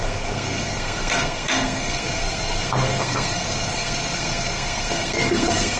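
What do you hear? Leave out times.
A spoon clinking against a steel cooking pot of daal: scattered sharp clinks.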